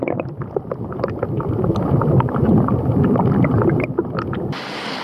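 Running water in a shallow stream heard through a submerged camera: muffled gurgling and rumbling with scattered small clicks and ticks. About four and a half seconds in it changes abruptly to a steady, even rushing hiss.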